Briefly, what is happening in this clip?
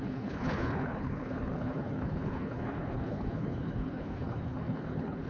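Steady rumble of an indoor ice hockey rink during play, with a low machinery hum underneath.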